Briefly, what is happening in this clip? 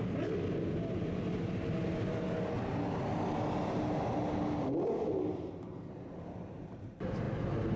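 Lamborghini Murciélago LP640's V12 accelerating in a road tunnel.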